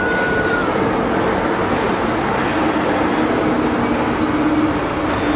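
Steady running noise of a model railway layout with a model train moving along its track, over a continuous hall background with a few faint held tones.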